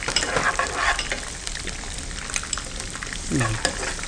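Chopped garlic, ginger, onion and red and yellow bell peppers sizzling in hot oil in a nonstick frying pan, stirred and pushed around with a silicone spatula, with light clicks of the spatula against the pan.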